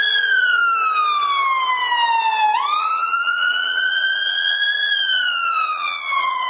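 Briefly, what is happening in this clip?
Ambulance siren wailing.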